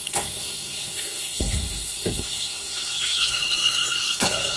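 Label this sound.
chalk line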